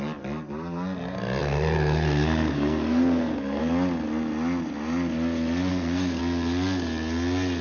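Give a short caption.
Radio-controlled model airplane engines buzzing in flight, the pitch rising and falling with throttle and passes.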